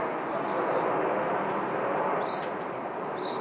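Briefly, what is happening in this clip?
Jet noise from a descending Boeing 787-9 Dreamliner passing overhead, a steady rushing sound that slowly fades as the airliner moves away. A small bird chirps over it.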